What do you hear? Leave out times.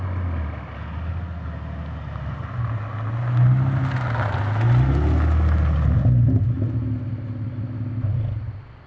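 A 2009 Nissan 370Z's 3.7-litre V6 through long-tube headers and a non-resonated catback exhaust with carbon-fibre mufflers, driving toward the listener from a distance.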